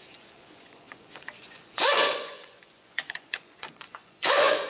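Pneumatic air ratchet running in two short bursts as it snugs the brake caliper slider pin bolts, about two seconds in and again near the end, with a few light clicks between.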